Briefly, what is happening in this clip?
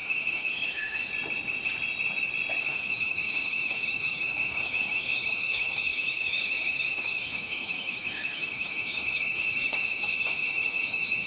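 Chorus of rainforest insects: a steady, dense high trilling in two pitch bands.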